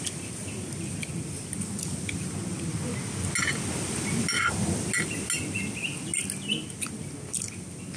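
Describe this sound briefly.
Cutlery clinking and tapping against plates and glassware while eating, with many sharp, irregular clinks throughout, over a steady low background noise.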